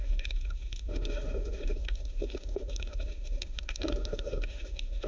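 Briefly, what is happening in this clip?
Underwater ambience on a coral reef: a steady low rumble with many scattered clicks and crackles, and some bubbling.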